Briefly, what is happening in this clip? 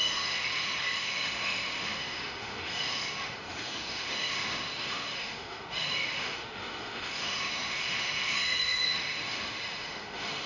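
Container freight train's wagons rolling past, with high-pitched wheel squeal that comes and goes in repeated bursts over the rolling rumble.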